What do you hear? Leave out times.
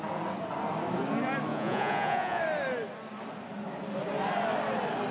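Several banger-racing cars' engines revving hard under wheelspin, with tyres screeching, a dense mix of pitches rising and falling over each other.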